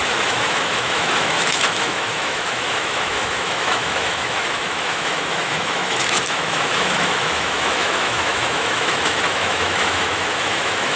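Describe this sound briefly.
Clear plastic spare-parts bags and a small cardboard parts box being handled, with a few sharp crackles, over a steady hiss.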